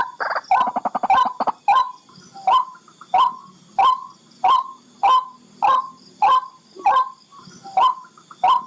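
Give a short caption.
White-breasted waterhen calling.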